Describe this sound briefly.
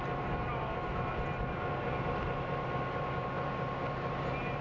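EMD GP7 diesel locomotive idling at a standstill, its 16-cylinder 567 engine running with a low hum and a steady whine over it.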